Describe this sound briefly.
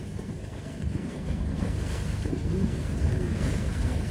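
A houseboat's engine running steadily under way.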